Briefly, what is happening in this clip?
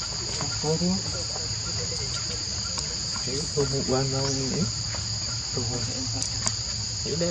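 Steady, high-pitched chorus of insects droning without a break, with faint ticks at regular intervals.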